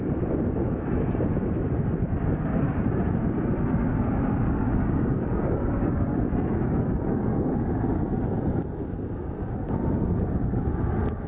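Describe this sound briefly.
Eurofighter Typhoon's twin EJ200 turbofans climbing away after takeoff.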